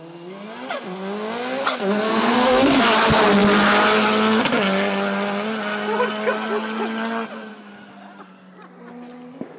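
Hill-climb race car approaching at full throttle, its engine note climbing and dropping with quick upshifts, loudest as it passes about two and a half to three and a half seconds in, then fading away at a steadier pitch.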